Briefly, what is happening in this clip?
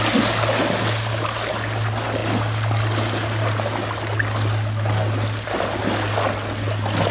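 Floodwater sloshing and splashing as people wade shin-deep through it, in irregular splashing steps, over a steady low hum.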